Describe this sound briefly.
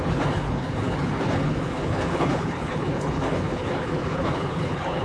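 Train running along the track, heard from inside the car behind the driver's cab. There is a steady rumble of wheels on rail with a low hum, and scattered clicks as the wheels pass over rail joints and points.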